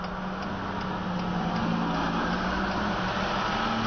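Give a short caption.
Fire truck pumper engine running as the truck turns and drives past close by, heard from inside a car.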